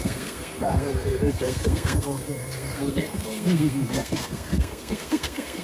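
People talking in conversation, with a few short knocks.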